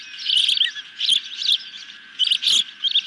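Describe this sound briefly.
Ospreys on the nest chirping: loud, high, piercing calls repeated in quick runs, one after another with no real break.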